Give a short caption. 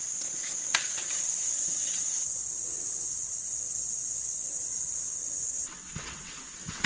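High, steady drone of insects throughout.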